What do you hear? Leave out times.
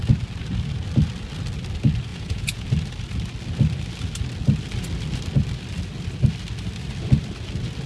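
Heavy rain on a car, heard from inside: a steady hiss over a low rumble.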